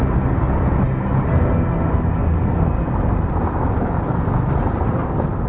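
Motorcycle underway at speed: steady, heavy wind rush on the rider's mic, with the engine running under it.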